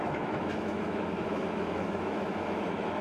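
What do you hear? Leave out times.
Liebherr R 944 C crawler excavator demolishing a brick building.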